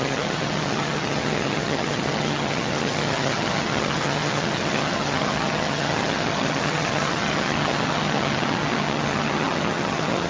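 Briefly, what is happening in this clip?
Steady, loud rushing water, an even unbroken wash of sound.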